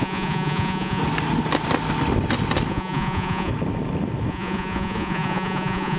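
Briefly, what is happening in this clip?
Drone propellers running with a steady whine, heard from the camera aboard it, with several sharp clicks in between.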